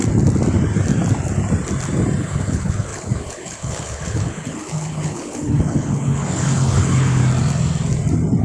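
Wind buffeting the microphone of a moving rider, mixed with road traffic; a steady engine hum comes in about halfway through.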